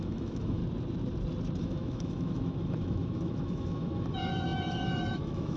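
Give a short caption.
Steady road and engine noise heard inside a car's cabin driving on a wet highway.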